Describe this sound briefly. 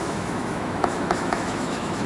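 Chalk writing on a chalkboard: a steady scratching as letters are written, with a few sharp taps of the chalk against the board.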